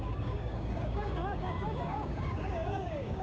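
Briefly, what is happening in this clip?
A crowd of many voices shouting and calling at once on a street. Heavy lorry engines run close by.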